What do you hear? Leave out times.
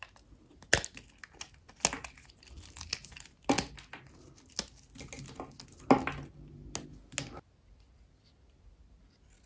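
A knife cutting through dry soap bars: spells of crunchy, crackling scraping, with a few sharp clicks, separated by short pauses.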